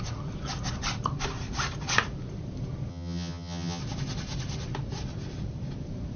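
Paintbrush scratching oil paint across a canvas in quick repeated strokes for the first two seconds or so, then a few fainter, sparser strokes as the brush works paint on the palette.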